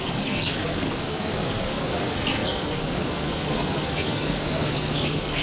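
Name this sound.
water splashing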